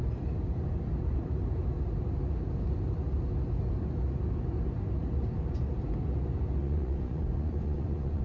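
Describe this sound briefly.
Steady cabin noise of an Airbus A320 descending through cloud: an even, deep rumble of the engines and the airflow over the fuselage.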